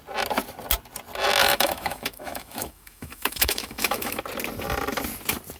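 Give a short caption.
Scattered sharp plastic clicks and short rustling scrapes from handling a car radio unit and its wiring-harness plugs in the dashboard.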